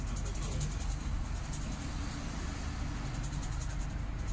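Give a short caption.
Steady low engine and road rumble heard from inside a moving vehicle in city traffic.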